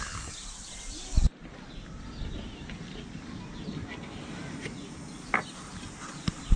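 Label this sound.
sizzling food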